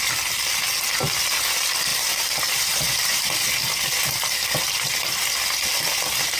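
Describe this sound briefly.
Tomato paste sizzling in a stainless steel pot with beef short ribs while a wooden spoon stirs and scrapes the bottom, at the stage of cooking out the paste. A steady sizzle runs throughout.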